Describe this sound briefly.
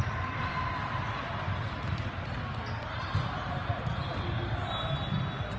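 Busy indoor volleyball hall: a steady babble of voices and echoing ball bounces and hits.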